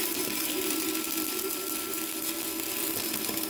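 Stick-welding arc crackling steadily as a rod electrode runs a bead on a steel strip.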